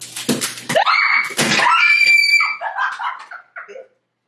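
A watermelon squeezed by dozens of stretched rubber bands bursts open with a sudden splitting burst, followed by high-pitched screaming and laughter.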